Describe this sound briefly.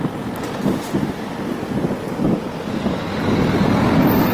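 Road traffic heard from a bicycle: a Scania coach's engine and tyres running close alongside, with wind on the microphone.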